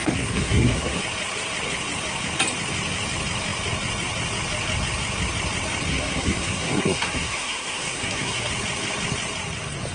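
A vehicle engine idling steadily, with a few knocks as the wheel dollies are handled: two about half a second and half a second in, and another about six and a half seconds in.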